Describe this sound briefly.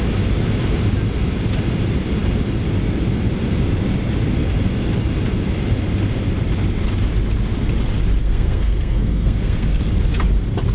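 Cabin noise inside a Boeing 737-800 moving along the ground just after landing: a steady low rumble of its CFM56 engines and rolling wheels.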